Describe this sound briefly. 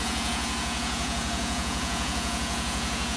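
Vertical band sawmill running steadily, its blade cutting through a hard teak log.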